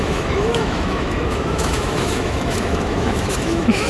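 Steady background hum of a shop with a faint, brief voice and a few light clicks.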